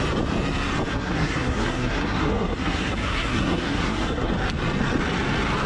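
Sur-Ron Ultra Bee electric dirt bike ridden fast on a dirt trail: a steady rush of wind on the bike-mounted camera's microphone, mixed with tyre, chain and suspension noise.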